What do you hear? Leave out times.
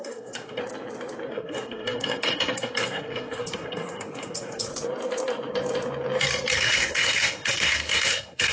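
A stream of marbles rolling down a wavy wooden track: a steady rumble with frequent clicks as they knock against each other and the carved curves.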